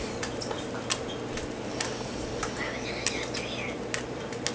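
Light, irregular clicks and taps of a cooking utensil against a nonstick skillet as noodles are stirred, over a low steady hum.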